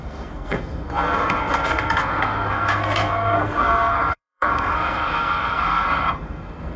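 Cricut Maker cutting machine starting a foil-transfer job: a click about half a second in, then its motors whine steadily as the tool carriage moves, stopping abruptly near the end. A short gap cuts the sound out about four seconds in.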